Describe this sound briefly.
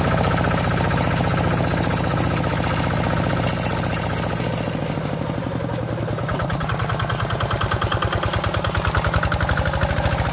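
Kubota RD65 single-cylinder diesel engine on a two-wheel hand tractor running steadily under load as its rotary tiller blades churn through wet paddy mud, with a fast, even chugging.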